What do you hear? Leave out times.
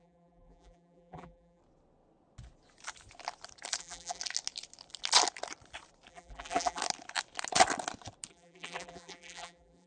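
Foil trading-card pack being torn open and crinkled by hand.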